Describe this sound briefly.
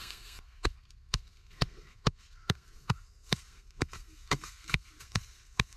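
Hoe chopping repeatedly into hard, dry field soil.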